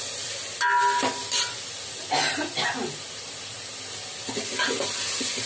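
Steel ladle scraping and knocking against the sides of a large aluminium pot while stirring ground masala frying in oil, over a steady sizzle. The loudest clanks, one with a brief metallic ring, come about half a second in; the middle stretch is mostly sizzle before a few more scrapes near the end.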